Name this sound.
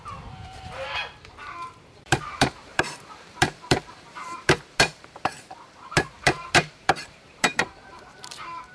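cleaver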